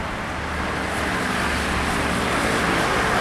National Sports Complex Station - Traffic noise
Traffic noise, Sony ECM-MS907, Sony Hi-MD MZ-RH1
高雄市 (Kaohsiung City), 中華民國, 25 February 2012, ~19:00